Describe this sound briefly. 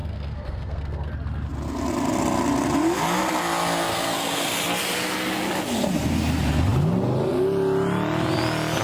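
Drag car engine revving hard, its pitch rising and falling in blips.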